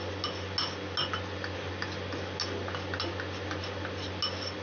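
A spoon and ceramic crockery clinking: about seven sharp, separate taps and knocks with a short ring, as coffee and sugar are tapped and scraped out of a bowl.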